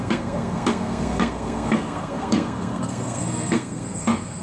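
Long-handled metal spatula knocking and scraping against a large iron kadai while stirring flour in melted ghee, in an even rhythm of about two strokes a second. A steady low hum runs underneath.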